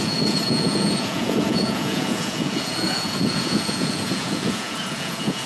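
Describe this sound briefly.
A freight train of container flat wagons rolling past behind a Class 66 diesel locomotive, its steel wheels rumbling and clattering on the rails, with thin high-pitched wheel squeals coming and going. The sound grows gradually louder as the wagons pass.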